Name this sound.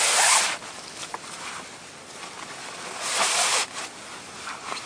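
rustling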